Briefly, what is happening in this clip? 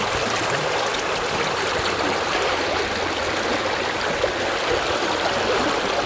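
Running stream water: a steady, even rush with no breaks.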